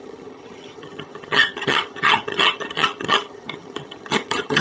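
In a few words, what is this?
hand file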